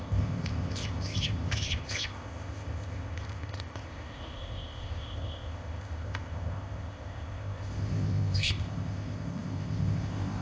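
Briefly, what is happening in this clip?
Budgerigars giving short chirps and squawks.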